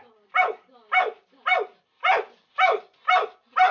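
A dog barking over and over in an even series, about two barks a second: excited greeting barks.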